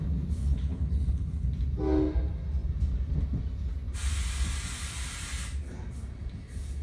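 Steady low rumble of a moving commuter train heard from inside a Bombardier MultiLevel coach. A short faint tone comes a little before two and a half seconds in, and a loud burst of air hiss starts about four and a half seconds in and lasts about a second and a half.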